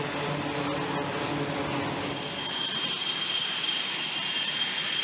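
F/A-18 Hornet jet engines running: a steady low drone, joined about two and a half seconds in by a steady high-pitched whine.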